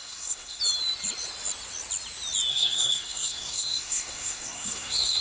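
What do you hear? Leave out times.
Nature ambience of insects trilling steadily in a fast, even pulse, with birds giving many short falling chirps.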